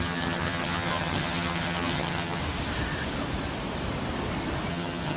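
Ocean surf breaking and washing: a steady, even rush of white water, with a brief knock just after the start.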